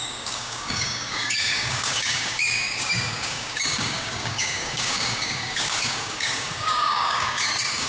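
Badminton doubles rally: repeated sharp racket strikes on the shuttlecock, roughly every half second to second, mixed with high squeaks of court shoes on the sports floor. Spectators chatter underneath.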